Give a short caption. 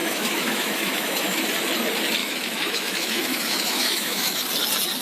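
Machinery of a corn-chip extrusion line running: a loud, steady mechanical noise with a dense metallic clinking rattle through it.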